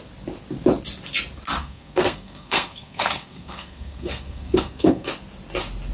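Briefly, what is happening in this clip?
Close-up wet chewing and lip-smacking of a mouthful of rice and fried mackerel eaten by hand, with many short irregular clicks.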